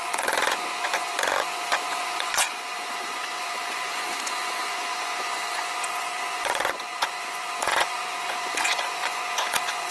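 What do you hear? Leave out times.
Hammer striking a chisel in short irregular knocks, chipping the remains of the old wooden handle out of the eye of a double-bit axe head clamped in a vise. A steady hum runs underneath.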